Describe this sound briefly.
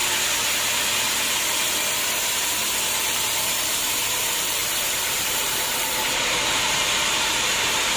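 Band sawmill running with its blade cutting lengthwise through a teak log: a steady machine drone under a hiss of sawing.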